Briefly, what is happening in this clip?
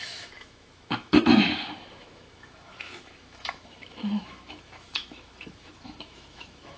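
Close-up eating sounds of a birria quesadilla dipped in consommé.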